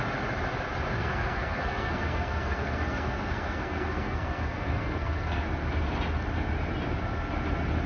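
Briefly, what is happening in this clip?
A diesel railcar turning on a railway turntable: a steady low hum and rumble.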